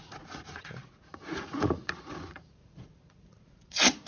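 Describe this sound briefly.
Duct tape and a hard plastic bucket being handled: irregular knocks, scrapes and rustles as a rope strand is taped to the inside wall of the bucket.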